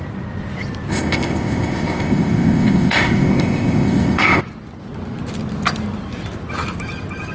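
Axe blows splitting an almond-tree log: two sharp chops about a second and a half apart, the second the loudest, then a lighter strike about a second and a half later.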